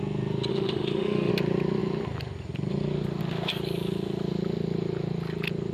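An engine drones steadily, its note dropping away briefly about two and a half seconds in and then picking up again before fading near the end, with a few sharp light clicks over it.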